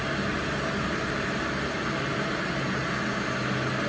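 Holztek PRO-R4F four-head CNC nesting router running an automatic job, a steady machine hum with a low tone and a hiss over it.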